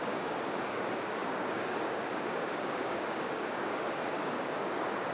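River water running steadily over a shallow rocky riffle: an even, unbroken rush.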